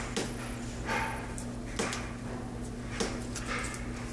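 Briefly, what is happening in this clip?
Utility knife working along the plastic sheathing of Romex electrical cable, slitting it open: a string of about seven sharp, irregular clicks and scrapes as the blade catches and the cable is handled.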